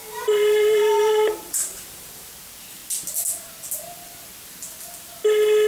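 Telephone ringback tone of an outgoing call: a steady tone about a second long, heard twice about five seconds apart, with a few faint clicks in between. The called line is ringing and has not yet been answered.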